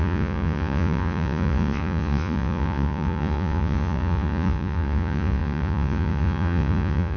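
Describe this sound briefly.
CSX freight train's covered hopper cars rolling past close by: a steady, low rolling noise of steel wheels on rail, with many small clicks and clanks throughout.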